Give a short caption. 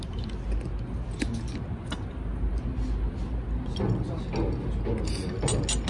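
Scattered small clicks and clinks of objects being handled, over a low steady room hum.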